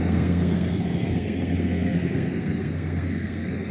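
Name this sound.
combine harvester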